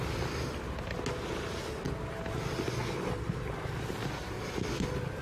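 Grooming glove rubbing vigorously through a cat's fur: a steady rustling, with scattered light clicks from handling.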